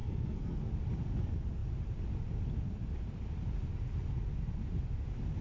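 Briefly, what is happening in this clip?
A steady, loud low rumble of wind buffeting the microphone, with no clear engine note or other distinct sound.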